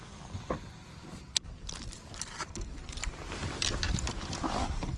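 Scattered clicks and knocks from handling a baitcasting rod and reel on a bass boat's deck, over a steady low rumble.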